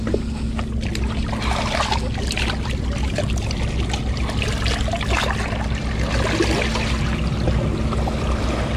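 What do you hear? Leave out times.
Small waves washing against rocks, with wind on the microphone and a steady low hum underneath.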